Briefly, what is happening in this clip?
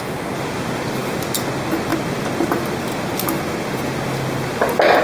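Small metallic clicks of a hex wrench and screws at the front cover of a Bridgeport 8F power-feed control box.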